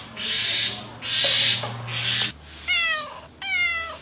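Domestic cats meowing: first a few hoarse, breathy calls, then about three seconds in two clear meows, each falling in pitch.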